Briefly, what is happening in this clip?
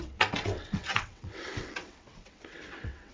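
Footsteps climbing an open wooden staircase.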